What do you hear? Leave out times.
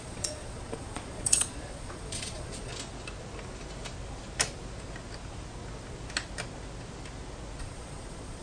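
Irregular sharp clicks and light clacks of small typewriter parts being handled and fitted during carriage reassembly of an IBM Wheelwriter, about a dozen in all.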